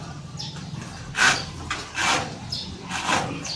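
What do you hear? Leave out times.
Electrical cable being pulled hand over hand through flexible conduit.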